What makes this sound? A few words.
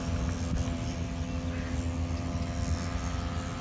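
crow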